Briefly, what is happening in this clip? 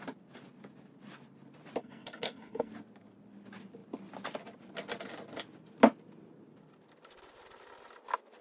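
Metal clicks, clinks and scrapes of hand tools and parts of a Type 9 gearbox being handled and worked on a workbench.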